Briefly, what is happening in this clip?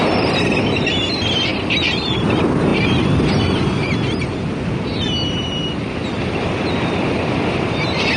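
Sea waves washing ashore in slow swells, with birds chirping now and then.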